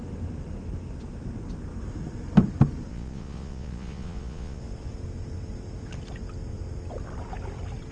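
Kayak paddling: the paddle blades dipping into calm water, faintly, over a steady low rumble. About two and a half seconds in come two sharp knocks a fraction of a second apart, the loudest sounds.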